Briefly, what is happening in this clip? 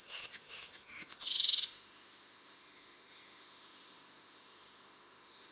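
Crested tit giving its rolling 'zizi-gürrr' call: a quick run of high thin notes dropping into a lower purring trill.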